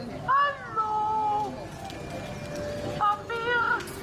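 High, drawn-out, wordless voice calls from the recorded sound track of the Holle Bolle Gijs talking waste-bin figures: one rising then held call about half a second in, and more calls near the end.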